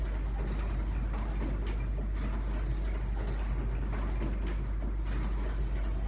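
Fully automatic crimping machine for 16A plug inserts running, its mechanisms clattering with repeated sharp clicks over a steady deep hum.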